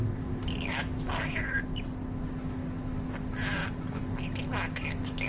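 Budgerigar chattering in quick, irregular high warbles and clicks, which the owner captions as spoken words. A steady low hum runs underneath.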